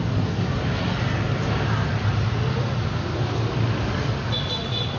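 Steady road traffic noise from a busy street, with a thin high tone briefly near the end.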